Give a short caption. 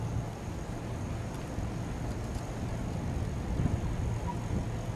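Bicycle rolling down a concrete parking-garage ramp, with wind rushing over the handheld camera's microphone.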